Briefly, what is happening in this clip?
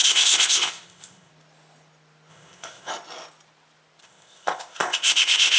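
Sandpaper rubbed rapidly back and forth by hand over the rusty steel blade of an old shipwright's caulking iron, a fast dry scratching.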